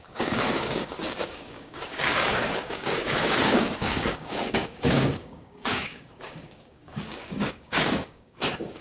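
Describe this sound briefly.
Fabric play tunnel rustling and crinkling in irregular bursts as puppies nose and push into it, with scattered short taps and clicks between.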